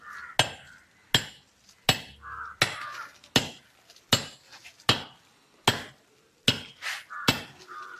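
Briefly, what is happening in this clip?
A laterite stone block being dressed with a heavy, axe-like laterite-cutting tool.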